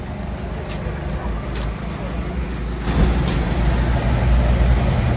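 Low outdoor rumble with no clear pitch, growing louder about two and a half seconds in, with a few faint clicks.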